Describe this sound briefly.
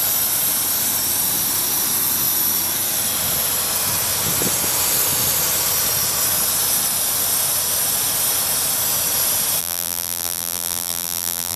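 Engine fitted with a GEET fuel processor idling, with a steady hiss.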